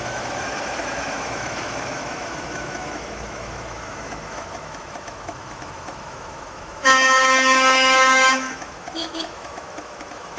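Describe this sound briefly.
Truck horns sounding over the steady engine noise of passing trucks.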